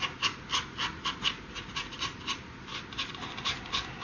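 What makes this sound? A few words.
paintbrush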